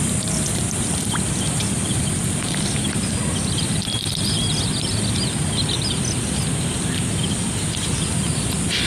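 Steady rural outdoor background with an even, high drone of insects. A brief cluster of small clicks and ticks comes about four seconds in.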